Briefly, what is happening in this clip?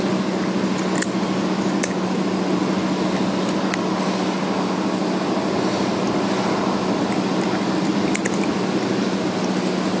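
A steady mechanical hum with one even low tone, and a few faint sharp clicks scattered through it.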